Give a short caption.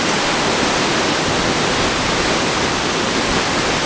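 Steady rush of waterfall water.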